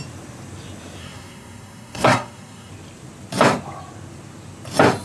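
Chinese cleaver chopping ginger root on a wooden cutting board: a light knock at the start, then three sharp chops about a second and a half apart.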